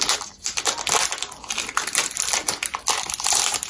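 Foil-lined wrapper of a Pokémon trading card booster pack crinkling and crackling as it is worked open and handled, in a quick, irregular run of crackles.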